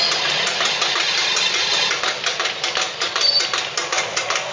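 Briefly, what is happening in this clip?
Motor-driven hydraulic press running.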